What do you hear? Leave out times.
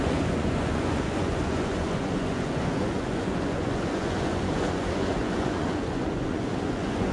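Wind rushing over the microphone and water washing past, aboard a moving boat, with a steady low engine hum underneath.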